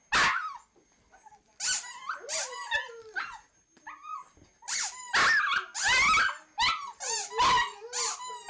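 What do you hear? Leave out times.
Small dog barking loudly, short high-pitched barks fired in quick runs of several at a time, with a couple of brief pauses.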